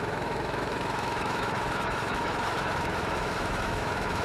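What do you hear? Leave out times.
Coleman mini bike's small single-cylinder four-stroke engine running steadily while the bike is ridden along.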